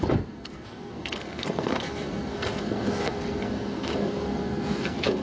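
A heavy thump just after the start, then a steady low hum with a few light clicks, and a sharp clack near the end as the Hyundai Ioniq 5's hood latch is released and the hood is lifted.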